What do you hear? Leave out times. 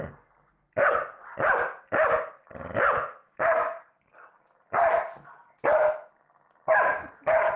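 Staffordshire bull terrier barking over and over at a phone playing back a recording of his own barking, the live and recorded barks mixing.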